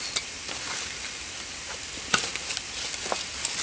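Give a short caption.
Split-log wood fire crackling, with scattered sharp pops over a steady hiss.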